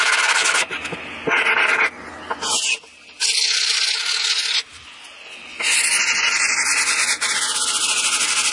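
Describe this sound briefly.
Sandpaper on a hand sanding block rubbing along the edges of solid oak shelf boards, in a series of separate strokes with short pauses between.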